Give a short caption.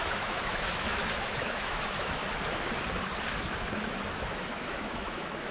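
Small brook's water rushing steadily.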